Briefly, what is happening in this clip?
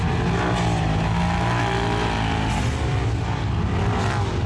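Several side-by-side UTVs running laps on a dirt track. Their engines rev up and down over and over, with more than one engine heard at once.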